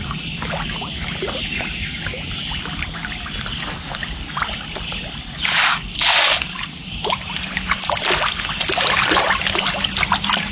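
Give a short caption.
Climbing perch (ikan puyu) feeding at the surface of a pond: many small splashes and pops as they take food.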